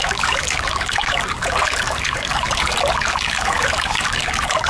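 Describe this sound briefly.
A small stream of water trickling over rocks and splashing into a shallow pool: a steady, unbroken patter of many small splashes.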